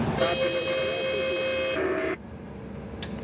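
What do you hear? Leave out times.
Truck engine and tyres rumbling steadily in the cab while driving on a rough highway.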